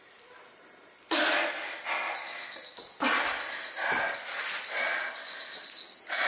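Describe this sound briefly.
A woman panting hard, out of breath from an intense cardio workout.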